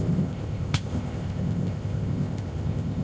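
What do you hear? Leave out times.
Scissors snipping eucalyptus stems.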